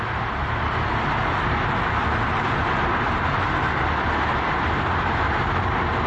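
Steady traffic noise from a multi-lane highway: an even hiss of tyres on the road with a low rumble underneath, no single vehicle standing out.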